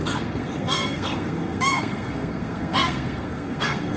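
A bird gives five short, harsh calls about a second apart, each rising and falling in pitch, over a steady low outdoor background rumble.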